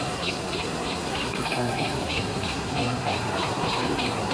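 A steady series of short, high, falling chirps, about three a second, from a calling animal, over faint outdoor background noise.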